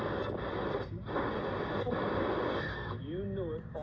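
Marc NR-52F1 double-conversion shortwave radio playing band static through its speaker as it is tuned: a steady hiss that dips out briefly a few times. Near the end the hiss eases and a faint voice comes through.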